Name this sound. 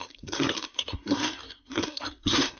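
eating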